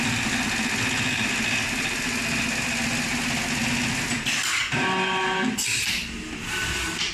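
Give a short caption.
Chache computerized pattern sewing machine stitching a shoe-upper template.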